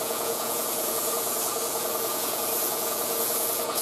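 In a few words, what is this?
air compressor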